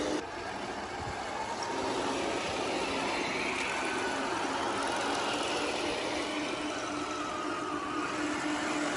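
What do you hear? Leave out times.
Radio-controlled model tanks driving.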